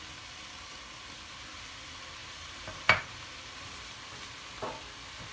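Cauliflower and mixed vegetables sizzling steadily in a hot stainless steel pan, freshly dressed with soy and oyster sauce. A single sharp knock about three seconds in, and a fainter one near the end.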